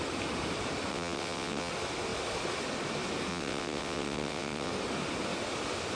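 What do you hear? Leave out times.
Small waterfall rushing over boulders into a pool.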